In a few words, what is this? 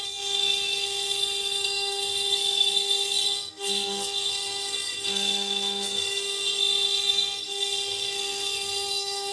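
CNC router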